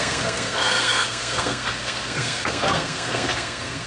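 Hot-water circulator pump of a radiant floor heating system running with a faint, steady low hum: very quiet.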